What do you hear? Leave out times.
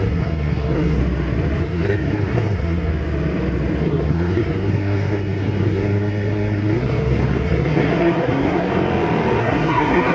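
Racing motorcycles on a starting grid, among them the on-board Suzuki SV650, running at idle and revving.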